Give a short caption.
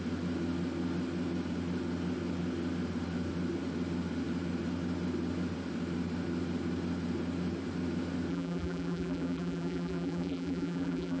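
Ford 5.4-litre three-valve V8 of a 2007 F-150 idling steadily, an engine that has been logging misfires on cylinder 5.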